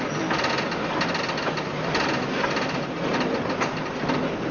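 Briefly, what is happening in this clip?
Railway car rolling along the track, its wheels clicking and rattling over the rail joints over a steady running rumble.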